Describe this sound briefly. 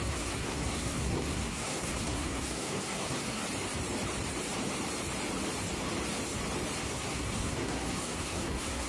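Belt-driven screw-making machine running, a loud, steady mechanical clatter that does not let up.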